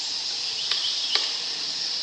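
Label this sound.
woodpecker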